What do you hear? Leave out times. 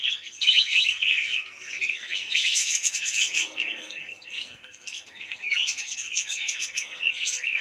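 A flock of caged budgerigars chirping and chattering.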